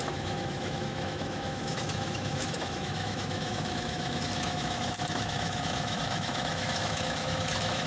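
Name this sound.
machinery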